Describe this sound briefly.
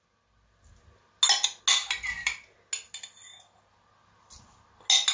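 Metal spoon clinking and scraping against a small glass bowl as rum-soaked raisins are scooped out.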